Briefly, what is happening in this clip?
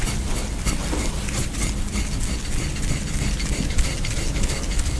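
Stainless-steel soft-tissue scraping tool stroking over oiled skin on a muscular back, a faint scratchy sound made of many small irregular ticks.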